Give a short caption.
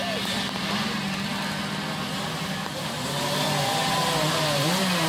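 Small youth dirt-bike engines revving up and down as the bikes ride a muddy trail, several at once, their pitch rising and falling.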